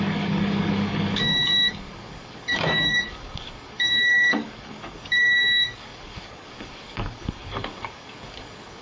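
Sharp microwave oven humming as it runs, stopping about a second in, then giving four loud two-tone beeps about a second apart as the cycle ends. A sharp click comes with the second beep, and light knocks follow near the end as the bowl of heated potatoes is taken out.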